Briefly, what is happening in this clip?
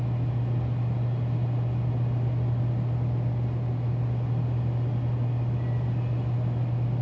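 Local electric train on the Kagoshima Main Line running steadily, heard from inside the front car: a constant low hum with a running rumble over it, holding even with no change in speed.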